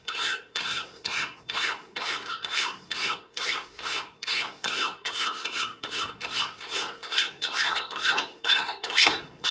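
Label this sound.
file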